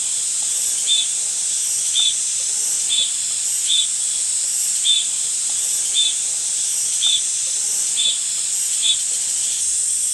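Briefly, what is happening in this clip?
Outdoor insect chorus: a steady high-pitched hiss.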